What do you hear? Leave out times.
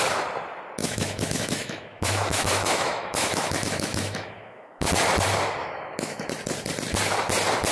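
Consumer aerial fireworks going off shot after shot, each sharp report fading away in a crackle of bursting stars.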